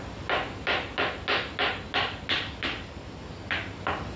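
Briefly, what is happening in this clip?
Ceramic wall tile being tapped down into wet mortar with the handle of a trowel.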